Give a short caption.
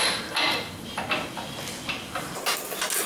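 Scraping and metal clinks.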